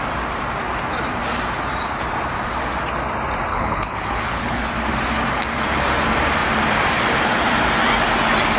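Steady city street traffic noise, with a bus engine drawing nearer and getting louder from about halfway through.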